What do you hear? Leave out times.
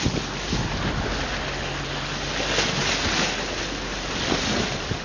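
Water rushing and splashing along a moving sailboat's hull, with wind buffeting the microphone and a few brief louder surges of spray.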